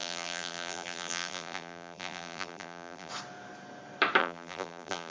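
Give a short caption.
Stainless steel steamer pot, its metal lid and small glass baby-food jars clinking and knocking.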